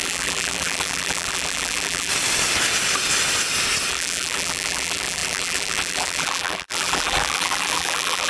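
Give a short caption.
Steady hiss of an oxy-fuel torch flame heating steel around seized bolts to expand the metal and break the rust free.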